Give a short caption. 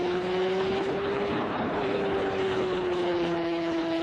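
Honda CBR600RR inline-four racing engine at high revs, its pitch climbing and easing off in long smooth sweeps as the throttle is worked. Wind rushes loudly over the microphone for two long stretches.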